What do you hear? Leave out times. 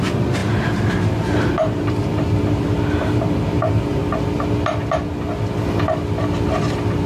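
Wooden spoon stirring sauce in a ceramic-coated skillet, scraping and knocking irregularly against the pan, over a steady low hum.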